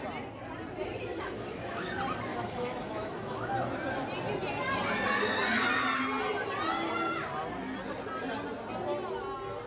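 A crowd of people talking at once, many voices overlapping in a steady hubbub that swells louder for a few seconds near the middle.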